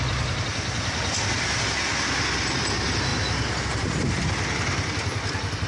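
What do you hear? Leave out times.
Truck diesel engines labouring at full throttle as sugarcane trucks climb a steep bend, the noise swelling and fading several times as they pass close one after another.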